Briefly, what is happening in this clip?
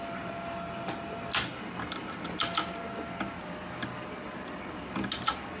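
Blue-switch mechanical keyboard with round typewriter-style keycaps, clicking under a few scattered keystrokes, some single and some in quick pairs.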